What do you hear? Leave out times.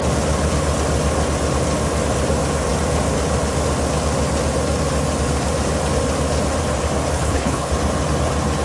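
Tracked combine harvester running while unloading wheat: its engine and grain-unloading auger make a steady mechanical noise with a constant whine as the grain pours out of the spout.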